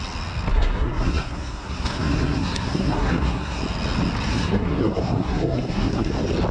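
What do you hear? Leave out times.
Mountain bike ridden at speed through a dirt jump line: wind rushing over the camera microphone and knobby tyres rolling on packed dirt, with scattered knocks and rattles from the bike.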